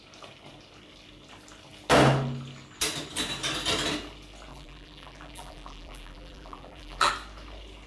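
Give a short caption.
Pot lid and cookware clattering.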